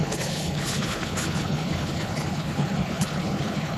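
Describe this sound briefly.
A steady low mechanical hum runs throughout.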